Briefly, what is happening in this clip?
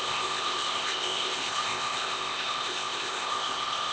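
HO scale double-stack intermodal well cars rolling past on the track: a steady rolling hiss of small metal wheels on rail.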